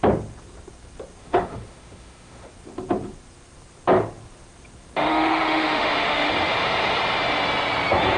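Hand pop-rivet gun setting rivets in a sheet-metal patch: four sharp snaps about a second apart as the rivet stems break off. A little past halfway, a steady rushing noise with a low hum starts abruptly, a shop vacuum running.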